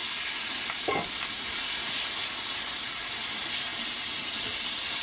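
Diced potatoes and egg frying in a small pan over a gas flame: a steady sizzle while a spoon stirs them.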